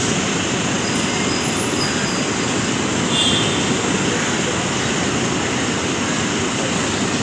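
Steady city street background noise: a constant, even hum of traffic.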